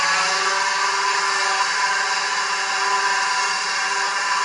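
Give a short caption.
Quantum 2040 8-inch hard drive's AC spindle motor spinning the platters up.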